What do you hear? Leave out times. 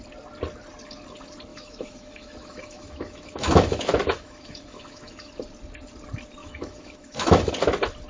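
Garden pond water trickling steadily.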